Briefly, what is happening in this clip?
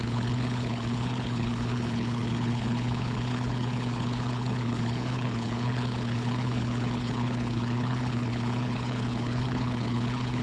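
Twin blown alcohol Chevy V8s (small-block and big-block) of a front-engine dragster idling steadily.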